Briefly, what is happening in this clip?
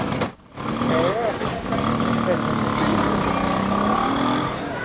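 Outdoor crowd and street noise with people talking indistinctly in the background.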